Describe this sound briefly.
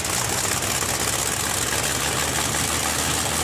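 A Rolls-Royce Merlin supercharged V12 aero engine running on a test stand with its propeller turning, at an uneven idle.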